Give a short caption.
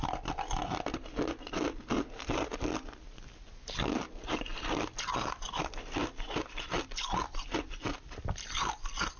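Close-miked biting and crunching of frozen basil-seed ice pieces, a dense, rapid run of sharp cracks as the ice breaks and is chewed between the teeth.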